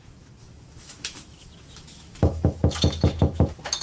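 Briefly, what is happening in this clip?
Knocking on a wooden door in quick runs.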